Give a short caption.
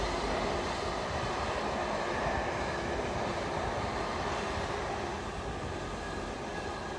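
Container freight train approaching and passing close by.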